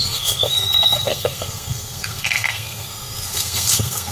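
A bird's single whistled note, dipping slightly and held for about a second, followed by scattered crackles and rustles in dry leaf litter, with a denser patch of rustling about halfway through.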